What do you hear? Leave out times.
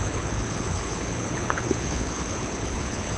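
Steady high-pitched chirring of insects over a low outdoor hiss, with a few scattered light clicks.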